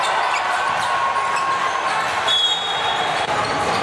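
Basketball game on a hardwood court: the ball bouncing and players' footfalls, over a steady hum of voices in a large, echoing gym. A high squeak lasts about a second midway through.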